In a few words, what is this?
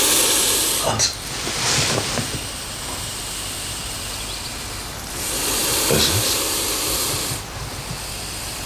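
cricket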